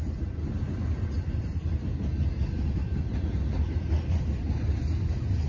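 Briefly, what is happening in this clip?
Double-stack intermodal container train rolling past, a steady low rumble of its well cars' wheels on the rails.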